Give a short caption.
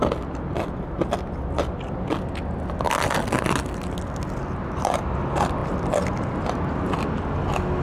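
Close-miked biting and chewing of crispy pork knuckle skin.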